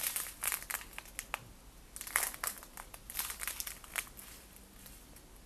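Small clear plastic bags of diamond-painting drills crinkling in short, irregular rustles as they are handled and turned over.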